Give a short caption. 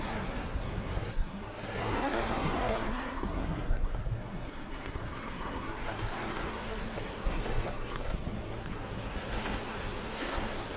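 Small waves washing in on a pebble shore with wind buffeting the microphone.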